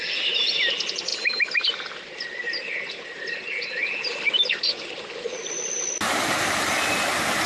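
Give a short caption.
Steady rushing of water.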